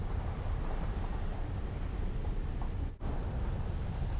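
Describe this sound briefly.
Car driving on a wet gravel road: a steady low rumble of tyres and road noise with wind buffeting the microphone.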